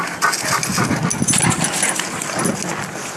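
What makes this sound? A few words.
dog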